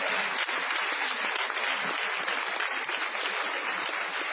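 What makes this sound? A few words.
applause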